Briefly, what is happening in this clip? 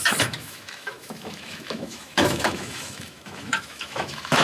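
Checker-plate aluminium ute canopy door being unlatched and opened.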